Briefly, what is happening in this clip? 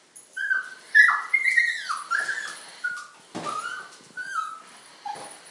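Puppy crying with its head stuck in a cardboard tissue box: a run of high whimpering cries, each falling in pitch. Several sharp knocks come between them as the box bangs against the wall and floor.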